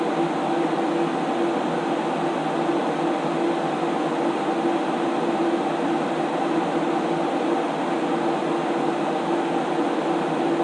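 Steady whir of the SGI Onyx2's cooling fans: an even rush of air with a constant low hum, holding level without change.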